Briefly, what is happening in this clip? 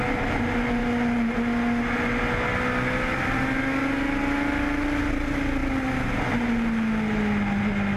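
Lotus 91 Formula One car's Cosworth DFV V8 at racing speed, close up on the car itself.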